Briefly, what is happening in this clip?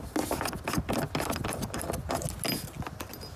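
Yellow plastic cap being pulled and flipped off the cooling-system flush fitting on a jet ski, a quick run of small plastic clicks and taps against the metal hose threads.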